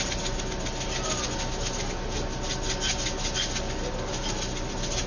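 Hand pepper grinder being twisted, grinding peppercorns with a faint, rapid, irregular crunching and clicking.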